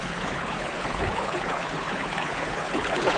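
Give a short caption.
Steady wash of a shallow river's current running over rocks and gravel.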